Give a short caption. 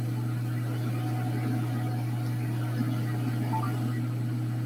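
A steady low hum over faint background hiss.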